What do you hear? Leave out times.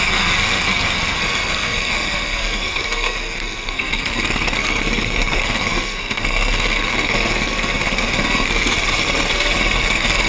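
Racing kart engine running at speed on a wet track.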